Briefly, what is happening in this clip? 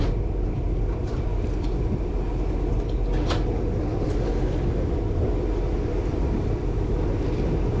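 Steady low drone of a fishing boat's engine running, with a few scattered knocks and clicks on deck.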